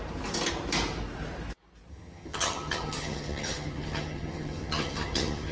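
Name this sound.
metal panel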